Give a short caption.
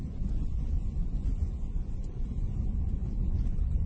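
Steady low rumble of a car driving along a rough, patched asphalt road, heard from inside the cabin: tyre and road noise with the engine underneath.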